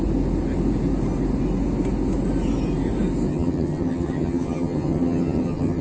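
Steady low drone of a jet airliner's turbofan engines and rushing air, heard inside the cabin from a window seat over the wing.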